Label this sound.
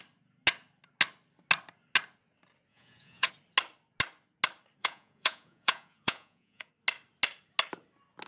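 hammer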